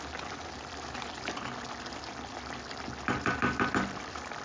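Wooden spoon stirring a simmering curry in a metal pan, then about five quick knocks of the spoon against the pan, each with a short metallic ring.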